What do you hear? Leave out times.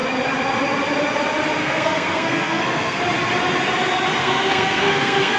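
Metro train pulling out of the station: the electric traction motors give a whine of several tones that rises steadily in pitch as it accelerates, over the rumble and rattle of the wheels on the rails.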